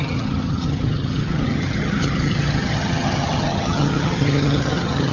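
A running motor's steady low hum, holding a few fixed pitches throughout.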